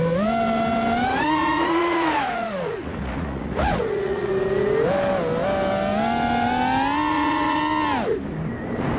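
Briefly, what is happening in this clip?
FPV freestyle quadcopter's brushless motors and propellers whining, recorded onboard, the pitch rising and falling continually with the throttle.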